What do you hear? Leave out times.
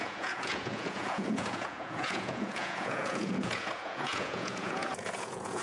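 Skateboards rolling on concrete and pavement, with the steady grind of the wheels broken by many sharp pops, board slaps, grinds and landings across several tricks.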